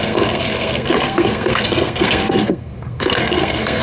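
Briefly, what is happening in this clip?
Small electric motor inside a whack-a-mole cat toy whirring in short spells, stopping and starting again several times as it pushes feather wands in and out of the box's holes.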